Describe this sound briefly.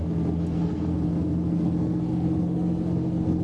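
Tour bus engine heard from inside the cabin, running steadily under load as the bus climbs a steep mountain road, its pitch shifting slightly a few times.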